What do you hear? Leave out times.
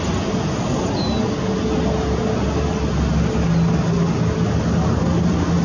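Airbus A320neo's CFM LEAP-1A turbofan engines running at low taxi thrust, a steady rumble with a low hum.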